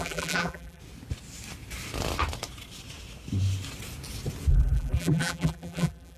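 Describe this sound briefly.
Clear plastic packaging sleeves crinkling and rustling in irregular bursts as paper memo pads inside them are handled and sorted, with sharp crackles here and there.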